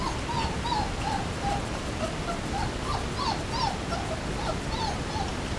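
Newborn puppies whimpering: a string of short, faint squeaky cries, two or three a second, that stop about a second before the end.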